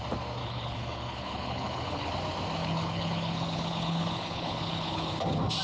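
Front-loading garbage truck's engine and hydraulics running while its lift arms hold a dumpster tipped over the cab, with a steady tone setting in about halfway. Near the end there is a bang, then a short burst of air hiss.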